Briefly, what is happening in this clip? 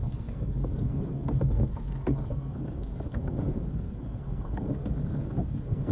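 Wind buffeting the action camera's microphone over choppy sea, a steady low rumble, with water sloshing against the kayaks.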